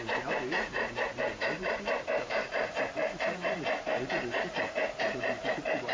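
Garden-railway model steam locomotive's sound unit chuffing at an even, steady rate of about five chuffs a second, each chuff a short hiss.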